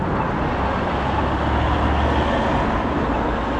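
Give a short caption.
Road traffic at a busy city intersection.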